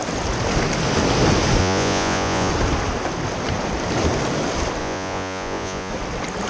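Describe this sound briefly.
Sea kayak paddling in choppy water: paddle strokes splashing and sea water sloshing around the hull, with wind buffeting the microphone.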